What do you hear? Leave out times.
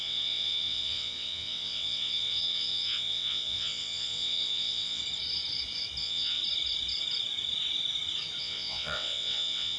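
Steady chorus of chirping insects such as crickets, in several high layers, some of them trilling in quick pulses.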